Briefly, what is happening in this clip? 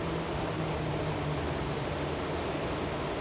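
Water rushing steadily, an even hiss with no breaks or separate splashes.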